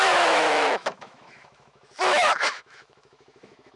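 Suzuki DR-Z400SM single-cylinder engine idling with a rapid, even pulse. Over it come two loud yells, one near the start lasting most of a second and a shorter one about two seconds in.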